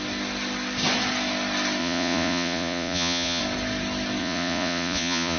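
A servo-driven piston filling machine running, with a steady mechanical hum. Sharp hisses of air come about half a second in and about four and a half seconds in, and a longer half-second hiss comes about two and a half seconds in.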